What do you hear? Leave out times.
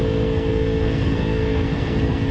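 Yamaha R1 motorcycle engine heard from on board while riding, holding a steady note under a constant rush of wind and road noise.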